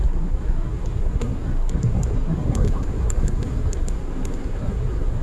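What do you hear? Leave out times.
Steady low road and engine rumble heard inside the cabin of a moving car, with faint scattered ticks.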